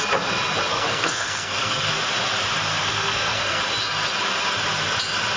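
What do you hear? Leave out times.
Graf Synergy WP CNC 4 four-axis corner-cleaning machine for window sashes running: a steady hiss of machining and compressed air, with a few sharp clicks from its pneumatic cylinders.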